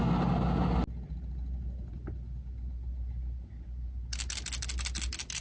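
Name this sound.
machine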